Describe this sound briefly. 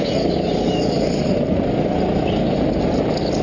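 Go-kart engine running hard on the driver's own kart, its pitch rising and falling over and over as the throttle is opened and eased through the corners, sounding muffled with little high end.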